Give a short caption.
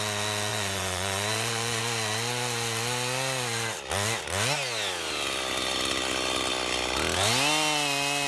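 Gas chainsaw engine running at high revs through a log, its note wavering under load as a chain with the rakers left too high barely bites the wood.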